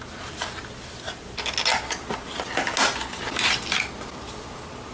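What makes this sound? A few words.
plastic bag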